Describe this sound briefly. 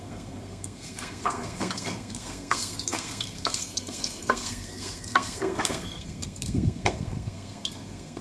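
Whole spices, cumin seeds and a dried red chilli, sizzling and crackling in hot oil in a kadai, with a spatula stirring and scraping against the pan.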